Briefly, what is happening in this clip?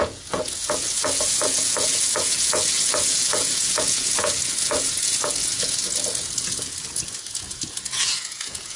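Sfenj dough frying in hot oil in a nonstick pan.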